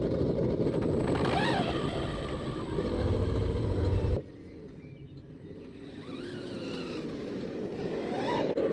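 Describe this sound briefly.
Battery-powered 1/8-scale RC monster truck driving over grass, its drive whining up and down in pitch with the throttle.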